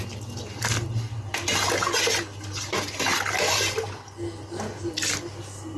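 A metal ladle clinking against a stainless-steel pot while harira broth is ladled out, with liquid sloshing and dripping; five or six separate sharp clinks, a second or so apart.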